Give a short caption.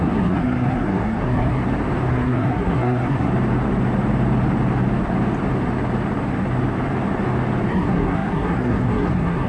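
Steady low background hum with a faint hiss, even throughout, with no distinct events.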